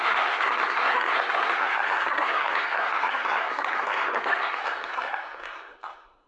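Audience applauding, a dense steady clatter of many hands that dies away about five and a half seconds in.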